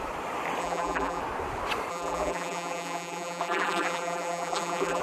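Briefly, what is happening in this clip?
Small waves washing over a rocky shoreline in a steady wash.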